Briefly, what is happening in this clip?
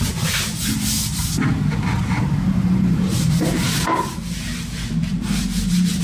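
A piece of red nylon buffing pad scrubbed by hand over a hardwood floor edge in quick back-and-forth strokes, working hardwax oil into the grain, with brief pauses and a couple of sharp knocks.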